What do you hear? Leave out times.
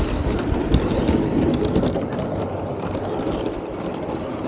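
Bachmann G-scale model locomotives with a train of wagons running on garden railway track, the wheels rumbling and clicking over the rail joints.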